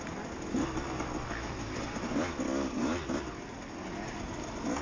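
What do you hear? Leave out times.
KTM 200 XC-W two-stroke dirt bike engine being ridden hard, its revs rising and falling over and over as the throttle opens and closes.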